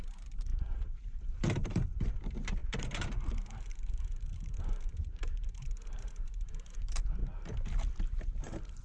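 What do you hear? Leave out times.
A steady low rumble with several sudden splashes and knocks.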